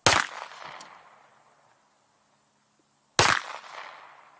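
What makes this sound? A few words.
pistol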